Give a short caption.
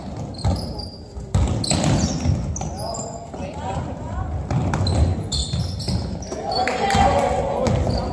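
Basketball bouncing on a hardwood gym floor during play, with short impacts scattered throughout and voices of players and spectators echoing in the hall.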